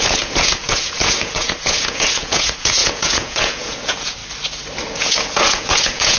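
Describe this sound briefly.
A deck of oracle cards being shuffled by hand: a continuous run of quick, dense papery flicks and clicks, easing off briefly a couple of times.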